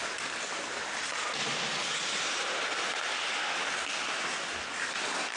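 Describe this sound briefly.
Ice hockey play: skate blades scraping and carving on the ice in a steady hiss, with scattered sharp clacks of sticks and puck.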